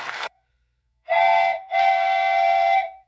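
A steady whistle-like tone sounds twice at the same pitch, first a short note and then a longer one, after a sudden cut to silence.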